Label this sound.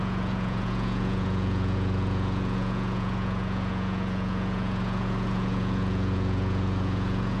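lawn mower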